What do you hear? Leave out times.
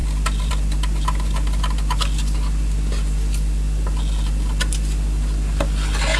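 Scattered light clicks and taps of a pencil marking a freezer-handle part and of the part being handled on a wooden workbench, over a steady low hum.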